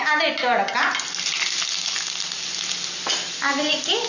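Sliced ginger sizzling in hot oil in a pan. A steady crackling hiss starts about a second in.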